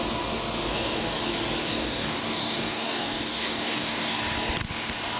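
Bosch Aquatak 125 electric pressure washer running steadily, its motor humming under the hiss of the water jet striking a wall, with a brief drop about four and a half seconds in.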